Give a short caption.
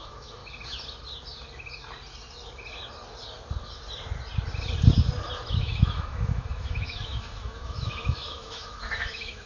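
Bees buzzing around apple blossom.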